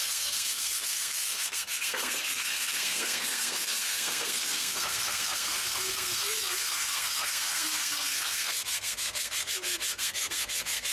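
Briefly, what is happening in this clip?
Angle grinder with an abrasive disc starting up and grinding the cast-iron sole of an antique charcoal iron, its pitch dropping under load.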